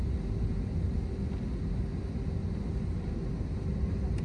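Airbus A320's IAE V2500 turbofan engines running at low power, heard from inside the cabin over the wing as the jet rolls slowly on the runway. It is a steady, loud rumble with a constant hum.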